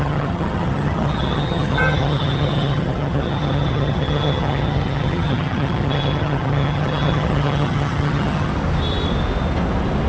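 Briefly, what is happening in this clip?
Yamaha R15M motorcycle ridden through heavy city traffic: a steady rush of wind and engine noise, with vehicle horns honking now and then.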